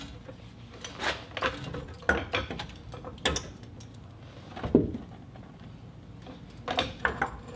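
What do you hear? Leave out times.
Hydraulic floor jack being positioned and pumped under a car's rear trailing arm, with irregular metal clicks and clanks, lifting the arm to seat the loose coilover spring.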